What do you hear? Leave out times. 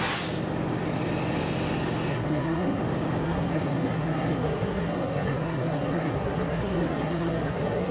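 Diesel locomotives, an MLW MX627 and an ALCo DL532, idling steadily at a standstill.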